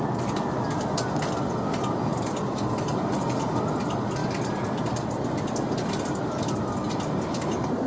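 Water dripping in a rocky mine entrance: many small irregular ticks over a steady rushing background, with a faint whistle slowly rising and falling now and then.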